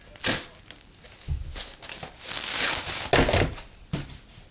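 Plastic packaging being cut with a knife and torn open: crinkling and tearing, with a sharp click under half a second in, a noisy rip around two and a half seconds in and a heavier knock about three seconds in.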